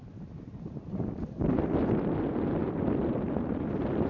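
Wind buffeting the microphone: a low, rushing noise that swells sharply into a loud gust about one and a half seconds in and stays loud.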